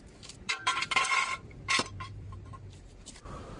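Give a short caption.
Steel jack stand and trolley jack clinking and rattling as the raised car is let down.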